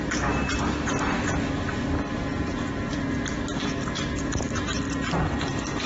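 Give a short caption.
Red fox eating wet food from metal bowls: faint chewing and lapping with small clicks, over a steady low hum.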